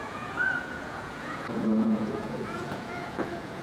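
Children's voices in a large prayer hall, with a short louder adult voice about two seconds in and a sharp click near the end.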